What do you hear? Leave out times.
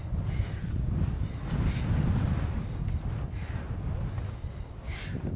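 Wind buffeting an action camera's microphone during a downhill ski run, a loud low rumble that swells and eases, with skis scraping through tracked-up snow on the turns.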